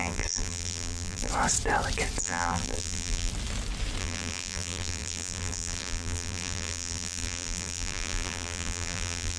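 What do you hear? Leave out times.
Bubble-bath foam being rubbed and pressed between hands close to the microphone, its bubbles popping softly.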